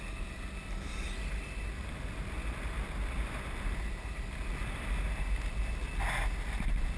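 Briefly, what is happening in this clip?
Wind buffeting a camera microphone on a parasail harness high in the air: a steady low rumble, with a couple of faint knocks.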